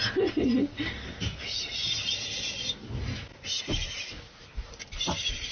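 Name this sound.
toddler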